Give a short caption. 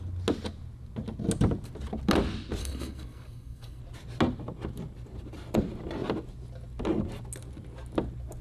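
Plastic push-pin retainers being pried out of a Jeep JL's inner fender liner.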